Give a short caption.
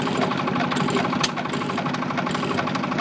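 Moteur Japy 12E vertical open-crank hit-and-miss engine running and driving a 1914 Guy & Mital plunger wine pump: a steady, fast mechanical clatter with a few sharp knocks.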